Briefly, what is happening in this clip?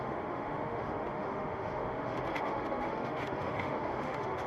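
Car travelling at highway speed, heard from inside the cabin.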